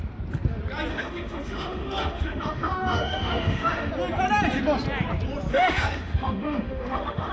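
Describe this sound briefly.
A five-a-side football being kicked on an artificial pitch: a string of short, sharp ball thuds at irregular intervals, with players calling and shouting to each other between them.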